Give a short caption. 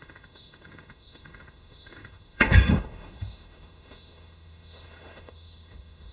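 Scattered metallic clanks and thumps of heavy wrenches on a truck wheel's lug nut as a man stands and shifts his weight on them, with footsteps in dry grass.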